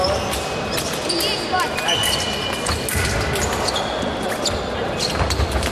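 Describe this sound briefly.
Fencers' footwork on the piste: stamping thuds, shoe squeaks and sharp clicks of blade and equipment, echoing around a large sports hall, with faint voices behind.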